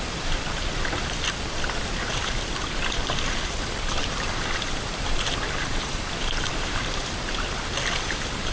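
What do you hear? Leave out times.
Outrigger canoe paddles dipping and pulling through the water.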